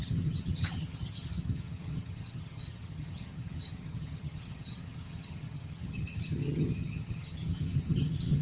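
Small birds chirping in many short, high notes, faint, over a low irregular rumble that grows louder near the end.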